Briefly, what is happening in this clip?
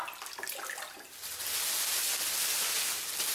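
Hands rubbing and shifting a paper pattern and heavy leather on a wooden table.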